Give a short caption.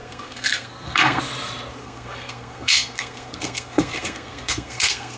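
Plastic housing of a Hubbell GFCI receptacle being pried open, its locking tabs snapping.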